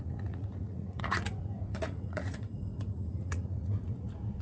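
Snap-on lid popped off a small plastic slime cup, a sharp crack about a second in, then several lighter clicks from the thin plastic cup being handled as the slime is pulled out.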